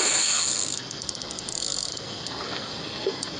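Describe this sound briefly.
River water rippling over rocks and lapping at a stony bank.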